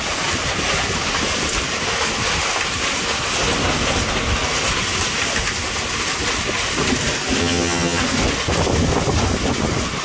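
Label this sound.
rain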